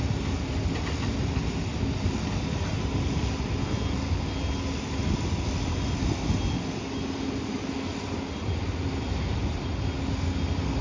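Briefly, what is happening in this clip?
Diesel engines of heavy construction machinery running steadily under work: hydraulic excavators with dump trucks, a continuous low drone.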